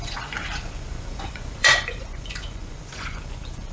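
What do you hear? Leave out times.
Steel ladle scooping gelatin-rich cooking broth from a stainless pot and pouring it over meat pieces in a plastic tub: liquid dripping and splashing.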